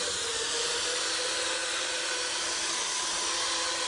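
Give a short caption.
Hand-held electric wall plastering float (trowel machine) running steadily, its spinning disc pad rubbing over fresh plaster render on a wall. A steady motor whine sits over a continuous rough rubbing noise.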